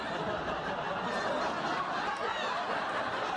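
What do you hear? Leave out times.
Sitcom studio audience laughing loudly and steadily.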